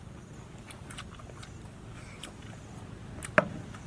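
People chewing boiled cow oviduct, with faint scattered clicks of eating and one sharp, loud knock about three and a half seconds in.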